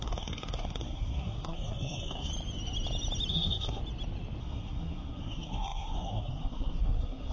United States Minor Outlying Islands - Laysan albatross soundscape ...
Laysan albatross soundscape ... Sand Island ... Midway Atoll ... recorded in the lee of the Battle of Midway National Monument ... open lavalier mics either side of a furry covered table tennis bat used as a baffle ... laysan calls and bill rattling ... very ... very windy ... some windblast and island traffic noise ...
19 March 2012, 16:10